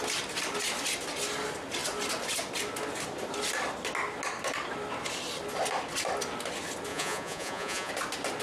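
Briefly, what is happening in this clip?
Spoon stirring and scraping a thick yogurt-and-spice marinade in a stainless steel mixing bowl, with frequent irregular clinks of the spoon against the metal bowl.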